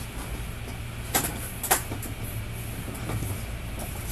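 Handling noise as a paper index card is picked up off a cardboard surface: two light knocks about one and a half seconds in, then soft rustling, over a low steady hum.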